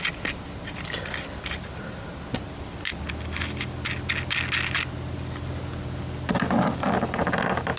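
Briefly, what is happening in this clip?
Small metal clicks and clinks of a stainless steel U-bolt and its backing plate being handled against a teak block.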